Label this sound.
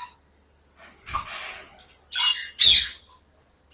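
parakeet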